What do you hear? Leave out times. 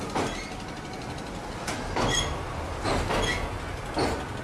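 Passenger train rolling over a steel railway bridge, heard from an open coach doorway.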